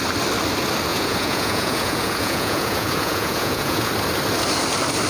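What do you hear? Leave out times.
A river's water rushing steadily.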